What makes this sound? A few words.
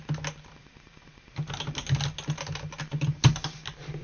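computer keyboard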